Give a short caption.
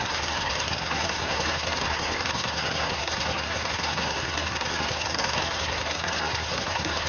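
Comper Swift's Pobjoy Niagara seven-cylinder radial engine and propeller running steadily on a ground run, at an even, unchanging pitch and level.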